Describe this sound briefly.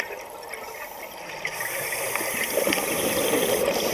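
Scuba diver breathing through an open-circuit regulator underwater.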